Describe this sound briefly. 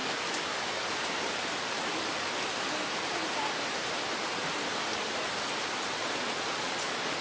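Steady rain falling in a forest, an even, unbroken hiss.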